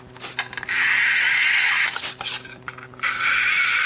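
Cordless drill running a carbide-tipped Snappy countersink bit into melamine board: a steady motor whir with the bit cutting in a hissing rasp, in two main runs of about a second each and short bursts between.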